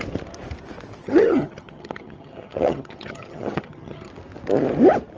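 Gear being packed into a backpack: a series of handling knocks and rustles with zipper pulls, about five separate strokes, the loudest about one and a half seconds in and near the end.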